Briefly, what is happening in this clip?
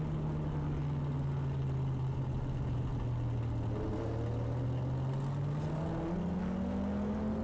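Dodge Viper's V10 engine running hard on a race track.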